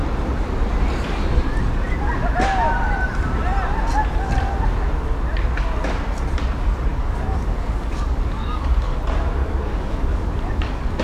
Brno, Lužánky - park ambience
18:31 Brno, Lužánky
(remote microphone: AOM5024/ IQAudio/ RasPi2)
Jihomoravský kraj, Jihovýchod, Česko, August 2021